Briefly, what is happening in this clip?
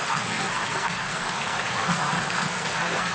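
Water pouring from a hose into a plastic drum.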